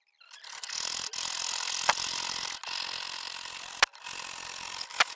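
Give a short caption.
Jeweller's piercing saw cutting free-cutting brass sheet.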